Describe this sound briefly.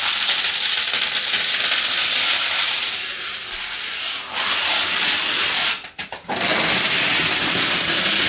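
Plastic toy dominoes toppling in a long chain run, a dense continuous clatter of small tiles knocking into one another.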